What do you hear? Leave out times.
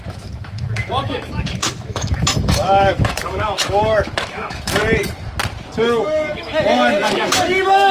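Dek hockey play: sticks clacking on a plastic ball and on the tiled court.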